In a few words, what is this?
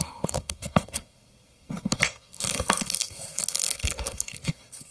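paper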